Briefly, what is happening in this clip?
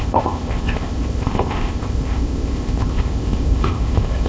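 Tennis ball being played in a rally on a clay court.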